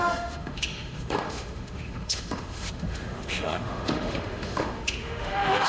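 Tennis ball being bounced and struck with rackets on a hard court: a string of sharp knocks roughly a second apart.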